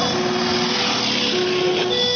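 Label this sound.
siren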